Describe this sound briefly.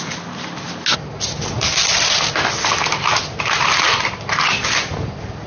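Steel roller chain, sprockets, nuts and a threaded rod handled by hand, giving a run of separate metallic clicks and clinks.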